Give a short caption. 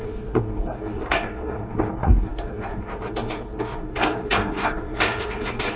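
Hand tools clinking and clicking on metal as a socket wrench works the electric motor's mounting bolts, in irregular clusters of sharp clicks and knocks over a steady hum.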